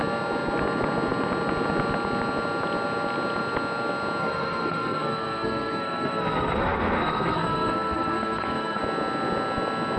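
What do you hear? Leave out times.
Easy Star 2 RC plane's electric motor and pusher propeller whining steadily in flight, with wind rush on the onboard camera's microphone.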